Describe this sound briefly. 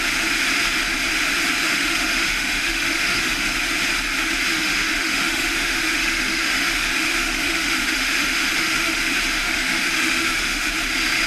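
Van's RV-7's 200 hp Lycoming IO-360-A1A, a fuel-injected flat-four, and its propeller running at a steady cruise setting in flight. The result is a loud, even drone with no change in pitch.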